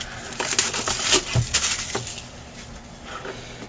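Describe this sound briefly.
Plastic shrink wrap being torn and peeled off a cardboard trading-card hobby box, crinkling, with scattered light clicks and taps from the box.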